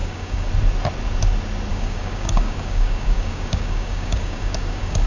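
Computer mouse clicking, about seven separate sharp clicks a second or so apart, over a faint low hum.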